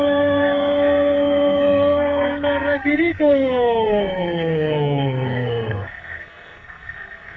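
A loud, steady horn-like tone with many overtones. About three seconds in it slides steadily down in pitch over a couple of seconds, then cuts off abruptly.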